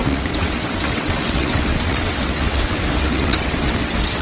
Soundscapes > Nature
RAIN-Samsung Galaxy Smartphone, MCU Light Nicholas Judy TDC
Light rain. Some birdsong.
nature, light, Phone-recording, rain